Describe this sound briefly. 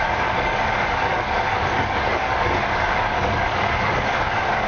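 Passenger train running at speed, heard from the rear carriage: a steady rolling rumble of wheels on rail with a faint hum and occasional light clicks.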